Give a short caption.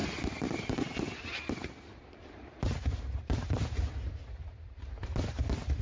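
Daytime fireworks display.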